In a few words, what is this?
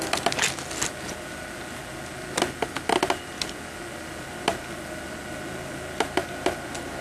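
camcorder handling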